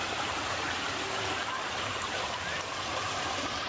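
Steady, loud rush of flowing water, an even hiss with no breaks.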